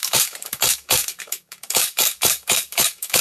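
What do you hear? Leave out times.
Armorer Works VX0200 gas blowback airsoft pistol firing on green gas, each shot a sharp crack with the slide cycling.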